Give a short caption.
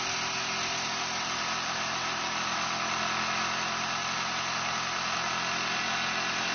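Reciprocating saw (Sawzall) with a dull blade, running steadily as it cuts through a rusted sway bar end link bolt and spacer.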